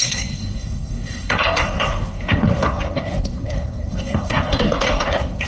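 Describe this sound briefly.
Light metallic clinks and scrapes as steel wheel bolts are handled and threaded into a car's wheel hub, with scattered sharper knocks.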